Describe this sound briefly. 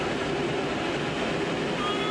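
Steady rush of air in a glider's cockpit in flight.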